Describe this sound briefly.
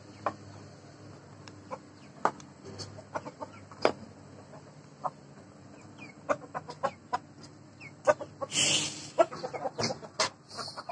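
Domestic chickens clucking.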